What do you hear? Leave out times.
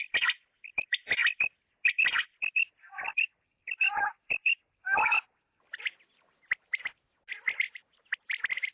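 Common quail calling in a quick, uneven run of short chirps, with a few lower, falling notes and, later, a phrase of three short even notes.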